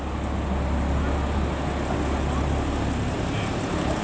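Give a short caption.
A siren winding down in one smooth falling tone over road-traffic and vehicle noise.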